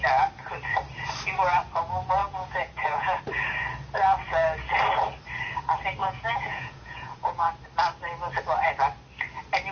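An older woman's voice speaking in a recorded answerphone message, played back through a mobile phone's small speaker.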